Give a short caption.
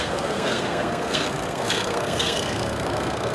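Electric motor whine from children's STACYC electric balance bikes, gliding up and down in pitch as they speed up and slow down, over steady hall noise.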